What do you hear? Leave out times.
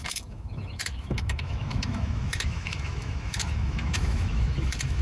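Ratcheting torque wrench clicking in short, irregular runs as the oil pan bolts of a Porsche Boxster 986 are tightened to 10 N·m (7 ft-lb), working around the pan.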